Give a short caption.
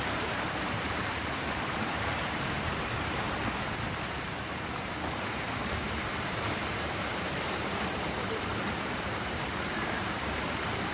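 Steady outdoor background hiss, strongest in the highest pitches.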